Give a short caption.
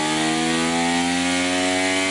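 Honda CRF450R's single-cylinder four-stroke engine making a full-throttle dyno pull.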